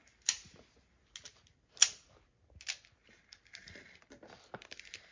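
Gemmicc plastic magnetic building tiles clicking as they snap together and are set down on a tabletop: a few scattered sharp clicks, the loudest about two seconds in.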